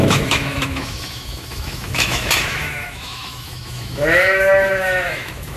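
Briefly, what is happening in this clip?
Sheep bleating.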